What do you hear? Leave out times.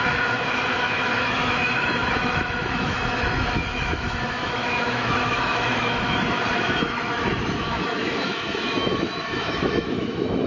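Freight wagons rolling past at speed: steady wheel-on-rail rumble and clatter.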